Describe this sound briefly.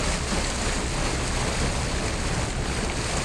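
Steady rush of open water where tidal currents meet, mixed with wind buffeting the microphone.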